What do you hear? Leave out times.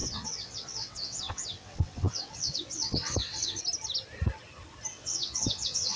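Small birds chirping in repeated runs of quick, high, falling notes, faint against quiet surroundings, with several soft low thumps scattered through.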